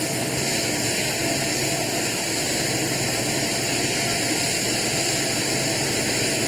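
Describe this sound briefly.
Computer-controlled dual-side sanding machine running as hard rock maple veneer sheets are fed through it: a steady hiss over a low hum.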